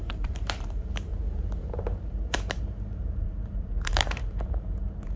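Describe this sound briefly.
Shiny PVC thigh-high boots crinkling and rustling in short, irregular bursts as the legs shift and cross.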